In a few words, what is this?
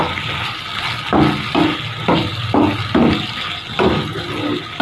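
stirring pan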